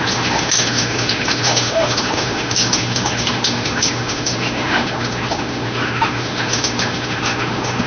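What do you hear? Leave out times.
Water being scooped from a bucket with a plastic dipper and poured over the body, splashing onto a concrete floor.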